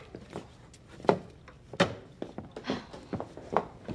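Knocks and bumps of a wooden bread box cabinet and its small door as a doll is shoved inside: a string of sharp wooden taps with three louder knocks.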